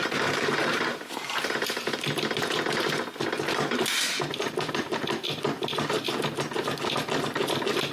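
A ratchet wrench clicking rapidly and steadily as it turns the screw of a puller to draw a part off a LUAZ 969M portal axle hub.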